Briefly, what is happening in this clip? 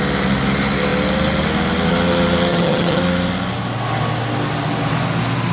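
Race car engine given one quick throttle blip.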